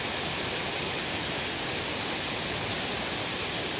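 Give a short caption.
A small waterfall and the rocky white-water stream below it, rushing steadily.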